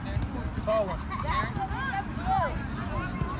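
Indistinct children's voices calling out in short, high-pitched bursts, with a steady low rumble underneath.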